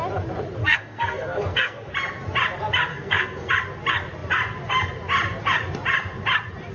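A mudi barking at the decoy in protection work, in a rapid, even series of about fourteen sharp barks, roughly two and a half a second. The barking starts about half a second in and stops about a second before the end.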